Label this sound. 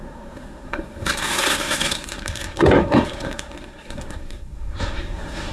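rustling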